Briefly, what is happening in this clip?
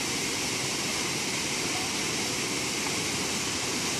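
A waterfall rushing: a steady, even noise of falling water that does not change.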